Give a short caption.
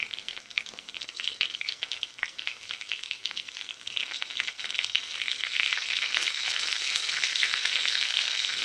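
Meat pirozhki frying in hot oil in a frying pan.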